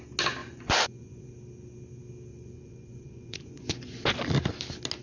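Handling noise from the camera being picked up and moved: a sharp knock about a second in, a quiet stretch, then another knock and a run of rustles and clicks near the end.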